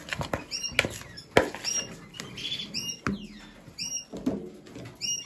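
Couscous soft food being stirred in a bowl, with a scratchy rustle and sharp clicks of the spoon against the bowl, while canaries chirp briefly and repeatedly in the background.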